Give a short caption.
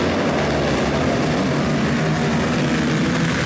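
ATV racing engines running hard, revving up and down with rising and falling pitch as the quads race around a dirt track.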